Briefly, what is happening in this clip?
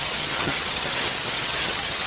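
Loud, steady static hiss covering everything.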